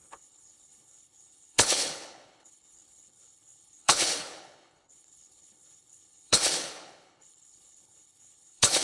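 Four .17 HMR rifle shots, a little over two seconds apart, each a sharp crack trailing off over most of a second. A steady high insect drone runs underneath.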